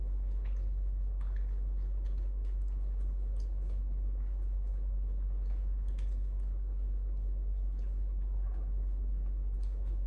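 Small macaques eating noodles from a metal bowl: faint scattered clicks and light wet smacking sounds. A steady low hum runs under them and is the loudest sound.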